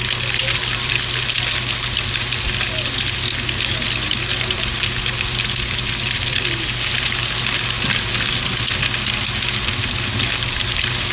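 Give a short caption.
A night insect chorus.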